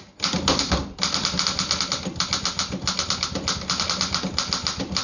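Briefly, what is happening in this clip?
Rapid, continuous keystrokes on a 1929 Continental Standard manual typewriter, with typebars striking the platen, broken by a few short pauses.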